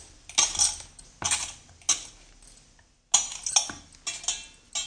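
Irregular metallic clinks and knocks as wheat-flour dough is kneaded by hand in a stainless steel bowl: bangles on the wrist clinking and the bowl being knocked. There are about nine, with a pause of about a second near the middle.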